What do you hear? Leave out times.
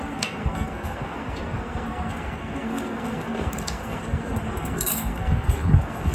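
People eating rice and dal with their hands: chewing and wet mouth sounds, the squish of rice being mixed by fingers, and scattered small clicks.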